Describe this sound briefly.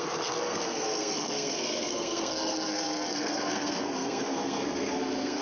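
Short-track stock cars racing by in a pack, several engines at full throttle whose pitch keeps sliding down and back up as they lap past and go through the turns.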